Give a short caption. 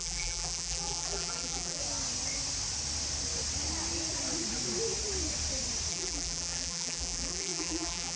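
Cicadas calling in a steady, high-pitched chorus that never lets up, with people talking indistinctly underneath.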